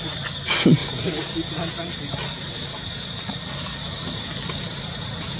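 Steady high-pitched forest insect drone, with one short, loud sound about a second in that slides down from high to low pitch, and faint voices in the background.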